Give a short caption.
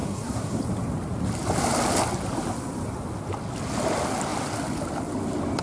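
Turboprop drone of an ATR 72-600's twin Pratt & Whitney PW127M engines as the airliner climbs away after passing overhead, its low rumble fading steadily. Wind buffets the microphone in repeated gusts throughout.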